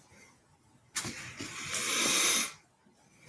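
A sudden rush of hissing noise over a video-call microphone, starting about a second in, swelling once more, and stopping after about a second and a half.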